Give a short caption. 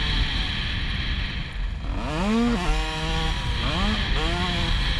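50cc two-stroke youth motocross bike's engine revving hard.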